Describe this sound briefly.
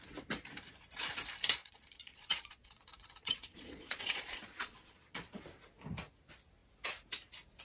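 Plastic parts of a Hasbro Transformers Authentics Optimus Prime figure clicking and clattering as it is handled, in irregular sharp clicks with short pauses between them.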